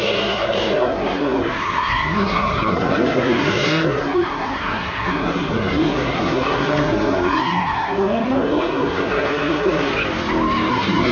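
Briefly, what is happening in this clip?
Ford Mustang GT's V8 revving up and falling back over and over while the car spins donuts, its rear tyres squealing and skidding on the asphalt.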